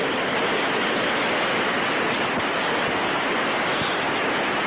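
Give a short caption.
Strong wind buffeting a camcorder microphone on a ship's open deck, over the rush of a rough sea.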